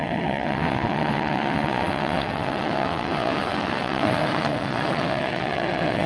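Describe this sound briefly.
Bobcat S185 skid-steer loader's turbo diesel engine running as the machine drives and skid-turns, with a steady whine over the engine note.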